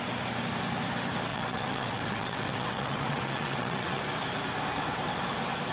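Steady machine noise, an even rushing sound with a low hum underneath, unchanging throughout.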